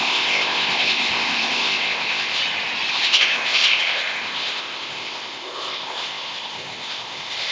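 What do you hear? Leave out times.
Electric locomotive horn: a short blast.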